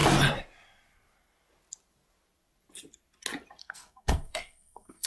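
A brief loud rustle of handling right at the start, then a scatter of short clicks and gulping sounds from a man drinking out of a plastic water bottle.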